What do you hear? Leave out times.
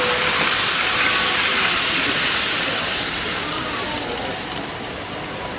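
Model train running past close by on the layout's track.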